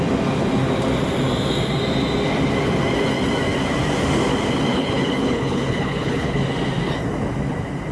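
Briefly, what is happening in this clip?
London Northwestern Railway electric multiple unit, a Class 350 Desiro, running into the platform. Wheels rumble and clatter under a high steady whine from its traction equipment.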